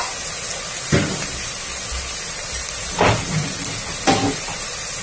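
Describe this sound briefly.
Sliced onions, green chillies and freshly added ginger-garlic paste sizzling in hot oil in a metal pot, a steady frying hiss.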